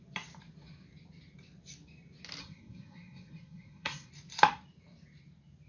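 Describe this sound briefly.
Golok (machete) blade knocking and splitting bamboo strips on a wooden block: a handful of sharp clacks at uneven intervals.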